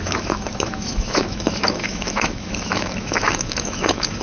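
Close-up chewing of a mouthful of sushi roll, with short, irregular mouth clicks and smacks about three a second.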